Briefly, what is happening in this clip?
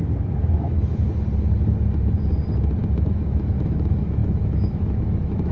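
A NABI 40-foot transit bus's Cummins ISL9 diesel engine, heard from the rear seats inside the bus.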